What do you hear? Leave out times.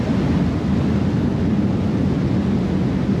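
Ferry under way: a steady low engine drone with water rushing along the hull and wind buffeting the microphone.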